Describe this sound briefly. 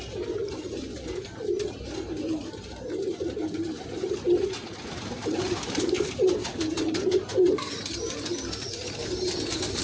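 A flock of domestic pigeons cooing, many low coos overlapping without a break, with scattered sharp clicks of beaks pecking at food on a tray.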